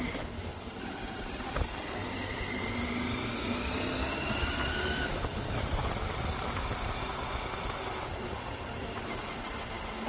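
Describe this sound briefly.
A motor vehicle engine running on the move, its pitch rising and falling several times as it speeds up and slows down, over steady road noise.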